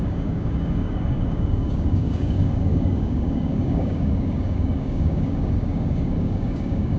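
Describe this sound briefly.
Light rail tram running between stops, heard from inside the cabin: a steady low rumble of wheels and running gear.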